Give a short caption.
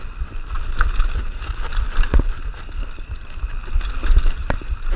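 Mountain bike riding down a bumpy dirt trail: a steady rush of wind on the microphone and tyre noise, with frequent sharp knocks and rattles from the bike over roots and bumps.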